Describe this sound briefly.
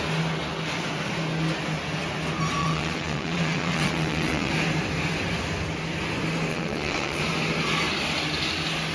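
Snack production-line machinery running: a steady motor hum with the continuous rattle of a rotating stainless-steel drum tumbling snack sticks.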